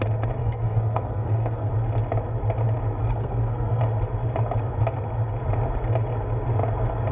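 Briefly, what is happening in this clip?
Bicycle rolling along a paved road, heard from a handlebar-mounted camera: a steady low wind rumble and tyre noise, with scattered clicks and rattles over bumps.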